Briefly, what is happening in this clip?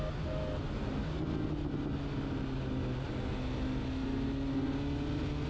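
BMW S1000R inline-four engine running at road speed with a steady rush of wind.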